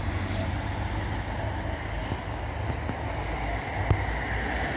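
Wind buffeting the microphone over a steady low rumble, with one sharp click about four seconds in.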